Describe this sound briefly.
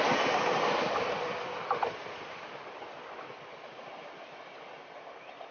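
Electric commuter train passing close by, its wheels clicking rhythmically over the rail joints.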